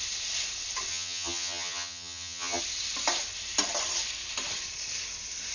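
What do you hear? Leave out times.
Chopped tomatoes and onions sizzling in oil in a nonstick pan with a steady soft hiss, while a spatula stirs them and knocks and scrapes against the pan at irregular moments.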